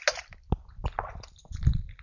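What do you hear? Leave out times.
Hand splashing and groping in shallow muddy water inside a bamboo polo fish trap: a string of short splashes and squelches.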